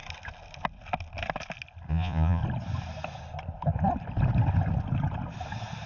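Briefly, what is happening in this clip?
Scuba diver breathing through a regulator underwater.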